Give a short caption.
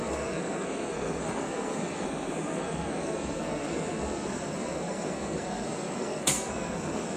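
Steady din of a busy machine-tool exhibition hall: running machinery and a distant crowd.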